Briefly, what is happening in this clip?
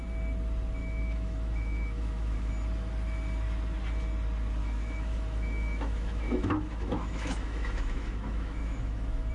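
Liebherr 914 Compact wheeled excavator running, heard from inside its cab: a steady engine and hydraulic hum with a constant whine.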